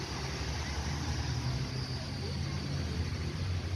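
Steady rain on a wet street, with motor vehicles driving past through the water: a bus's engine rumble and the hiss of tyres on the wet road, the rumble growing louder near the end as a van passes.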